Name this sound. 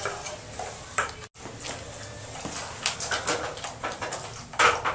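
dog eating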